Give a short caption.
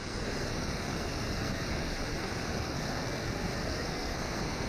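Gljúfrabúi waterfall pouring into its enclosed rock gorge, heard from right beside the falls: a loud, steady rush of falling water.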